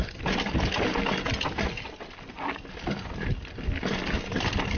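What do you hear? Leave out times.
Hardtail mountain bike riding down a rough, rocky trail: continuous rattling and clattering of the bike over the ground, with tyre noise on dirt, easing off briefly a few times.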